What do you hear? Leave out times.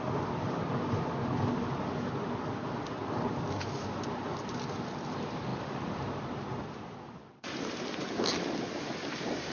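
Car on the move: steady road and engine noise from a Mercedes C 250 CDi diesel saloon.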